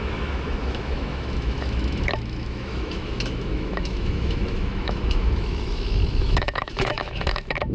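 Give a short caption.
BMX bike ridden on asphalt and concrete.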